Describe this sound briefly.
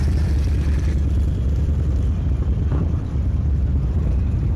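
Harley-Davidson touring motorcycles' V-twin engines rumbling steadily as the bikes ride slowly through a crowd.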